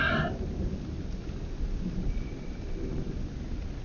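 Thunderstorm: low rolling thunder rumbling over steady rain. A pitched, wavering sound carried over from just before cuts off about half a second in.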